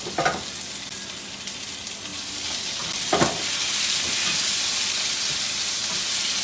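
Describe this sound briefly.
Chopped tomato sizzling in hot oil with fried onion and ginger-garlic paste in a non-stick frying pan, stirred with a slotted spatula that scrapes the pan a few times.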